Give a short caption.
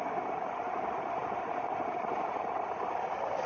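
Steady, loud noise of a helicopter's engine and rotors, heard from on board.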